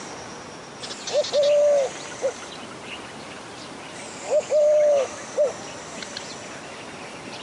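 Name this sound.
bird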